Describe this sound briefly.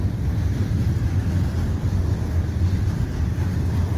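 Freight train cars (tank cars, centerbeam flatcars and gondolas) rolling steadily past at speed: a continuous low rumble of steel wheels on rail.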